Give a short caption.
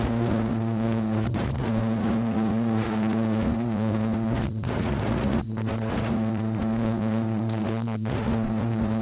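Electric motor and propeller of a GWS Slow Stick RC plane, heard from the camera riding on board: a loud steady drone with a high whine.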